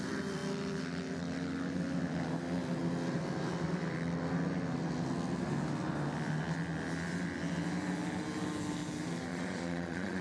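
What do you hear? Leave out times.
Several off-road motorcycles racing on beach sand, their engines overlapping, with the pitch rising and falling as riders open and close the throttle through the turns.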